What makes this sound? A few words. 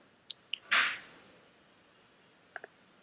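computer mouse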